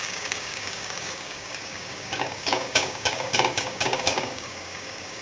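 A steady faint sizzle from the prawn masala on a low flame. About two seconds in comes a quick run of metal scrapes and clinks, lasting about two seconds, as a metal slotted ladle scoops half-cooked basmati rice out of a clay pot.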